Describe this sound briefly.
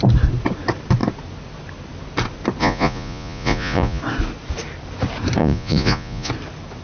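LEGO bricks being pressed together and small plastic pieces picked up and set down on a table: an irregular string of sharp clicks and taps.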